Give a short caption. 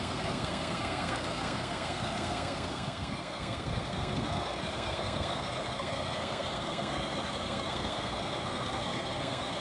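Heavy truck engine running steadily, powering the hydraulic arms of a Hammar side-loader as they lower a shipping container onto its pads.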